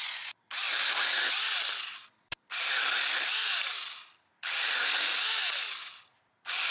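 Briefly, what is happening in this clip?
Two cordless mini chainsaws cutting 1-inch honeysuckle branches in short runs.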